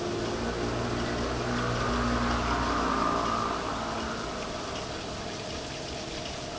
Frog at the Comma Restaurant - Frog at the Comma Restaurant, XienDian Town
XienDian Town is in the south of Taipei City. This restaurant is away from the final station of MRT XienDian line.